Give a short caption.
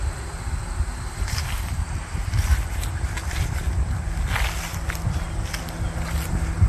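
Wind blowing over the microphone, a low steady rumble, with a few faint ticks and rustles from the breeze moving the flag and leaves.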